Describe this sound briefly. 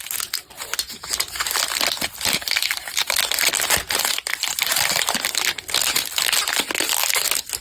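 Cellophane and plastic candy wrappers crinkling and crackling as sweets are unwrapped by hand, in a continuous run of sharp crackles.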